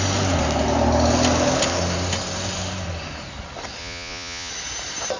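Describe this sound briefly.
Two sharp knocks.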